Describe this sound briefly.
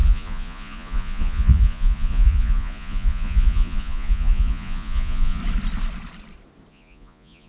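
Wind buffeting the microphone in gusts over a steady rushing hiss.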